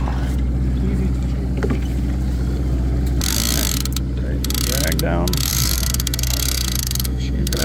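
Line-counter trolling reel (Okuma Convector) paying out line, its clicker buzzing in several spells starting about three and a half seconds in. Underneath runs the steady low hum of the boat's engine.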